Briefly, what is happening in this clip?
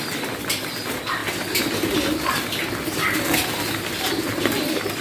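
Caged domestic pigeons cooing, several birds overlapping in a continuous low wavering coo, with scattered short clicks.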